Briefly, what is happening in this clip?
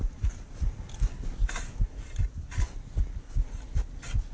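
A climber's footsteps on a snowy ascent.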